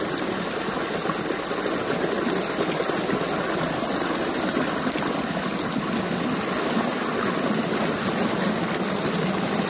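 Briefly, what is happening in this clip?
Water rushing and splashing steadily through a breach in a beaver dam, pouring into a muddy channel, with a few light clicks.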